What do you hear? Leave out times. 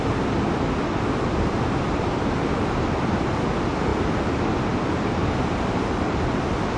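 Steady, unbroken rush of the 90-metre Santa Rosa waterfall on the Santiago River and the churning, turbulent river water at its base.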